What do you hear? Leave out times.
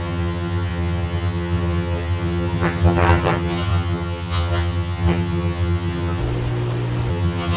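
A steady low mechanical hum with scattered light clicks and knocks.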